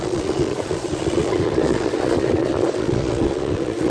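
A steady, engine-like mechanical hum in the open air, with a single short tick about two and a half seconds in.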